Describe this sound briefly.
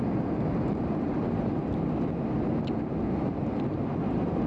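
Jet airliner cabin noise during the climb after takeoff: the engines and rushing air make a loud, steady roar inside the cabin.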